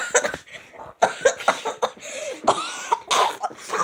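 A person coughing and making short throaty sounds close to the microphone, in irregular bursts.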